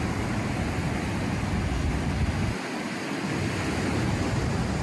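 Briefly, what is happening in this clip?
Ocean surf washing steadily onto the beach, with wind buffeting the microphone.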